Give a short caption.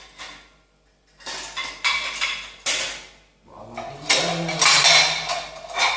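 A metal fork clinking and scraping against a metal pot, with dishes clattering.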